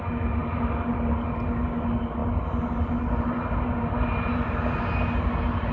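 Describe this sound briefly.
Several Union Pacific diesel-electric freight locomotives running, heard from a distance: a steady low rumble with a constant engine drone over it.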